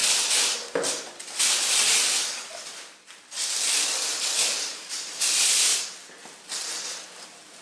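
Tissue paper rustling and crinkling in repeated bursts as it is lifted out of a large box.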